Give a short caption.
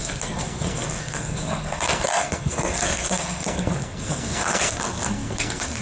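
Packing tape being peeled and ripped off a cardboard box, with the cardboard rustling under the hands.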